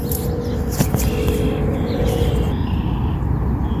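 Outdoor pond-side ambience: a steady low rumble with a faint steady tone, a single sharp click about a second in, and faint bird calls.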